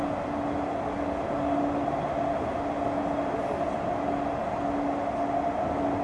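Running sound inside the motor car of a JR East E231-900 series electric commuter train (MoHa E231-901, Hitachi IGBT-VVVF inverter): steady rumble of the wheels on the rails with a hum that holds one pitch, broken by short gaps.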